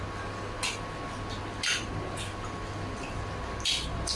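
People chewing food, with a few short, sharp mouth clicks, over a steady low hum.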